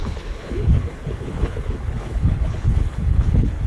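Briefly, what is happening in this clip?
Walking a portage trail with a canoe carried overhead: an uneven low rumble of footfalls and body movement against the camera, with a few sharp knocks from the canoe and its yoke.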